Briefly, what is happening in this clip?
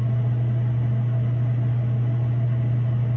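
Steady low mechanical hum with a light hiss, as from a running ventilation fan.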